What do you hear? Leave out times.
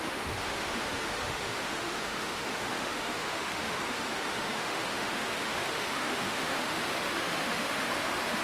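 Waterfall cascading over rocks.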